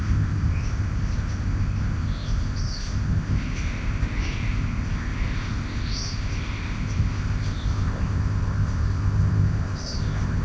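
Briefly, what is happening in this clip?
Outdoor ambience: short, scattered bird chirps over a steady low rumble.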